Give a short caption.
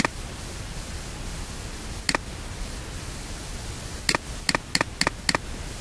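Computer mouse button clicking: single sharp clicks at irregular intervals, often two or three in quick succession, over a faint background hiss.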